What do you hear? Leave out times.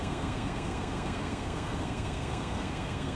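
Massey Ferguson MF 487 combine harvester running steadily, unloading grain through its extended auger into a trailer.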